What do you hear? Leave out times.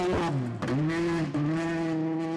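Rally cars at full attack on gravel stages, one after another in separate clips: engines revving hard and dropping in pitch at each gear change and lift-off.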